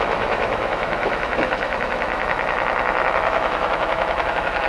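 Diesel train's engines running nearby, a steady noise with a rapid, even pulsing, probably the Class 115 diesel multiple unit standing at the station.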